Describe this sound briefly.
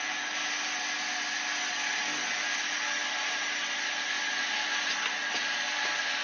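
Automatic e-liquid bottle filling and capping machine running: a steady mechanical whir and hum.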